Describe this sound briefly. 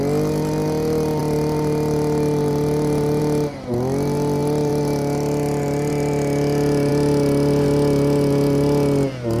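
Mitsubishi TL261 brush cutter's 26cc two-stroke engine revved up and held at full throttle, with two brief dips.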